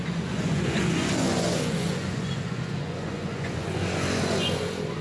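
Road traffic passing close by: motor vehicles go past, swelling loudest about one and a half seconds in and again shortly before the end, over a steady engine hum.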